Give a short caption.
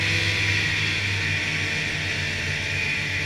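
Snowmobile running along a trail, heard from on board: a steady engine drone under a strong high hiss, its pitch drifting gently up and down with the throttle.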